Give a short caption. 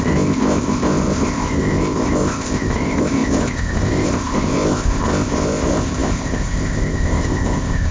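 Trial motorcycle engine at low speed, the throttle blipped up and down again and again as the bike picks its way over loose rocks, with scattered knocks from the wheels and suspension hitting stones.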